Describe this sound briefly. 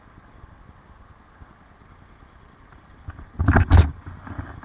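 Motorcycle engine running.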